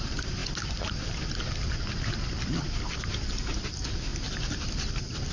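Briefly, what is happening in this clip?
A dog panting steadily, with a few faint clicks scattered through it.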